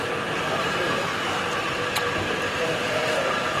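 Steady mechanical hum with a few faint steady tones, and a single short click about two seconds in.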